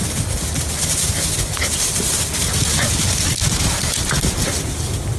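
German Shepherd puppies scuffling and wrestling on grass: scattered quick taps and rustles, busiest a little past halfway, easing off near the end.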